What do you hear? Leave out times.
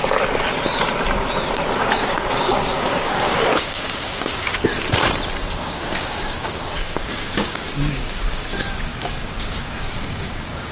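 Open-fire outdoor cooking.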